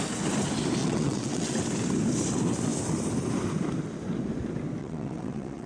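Wind on the microphone, a steady rushing rumble that eases off over the last couple of seconds.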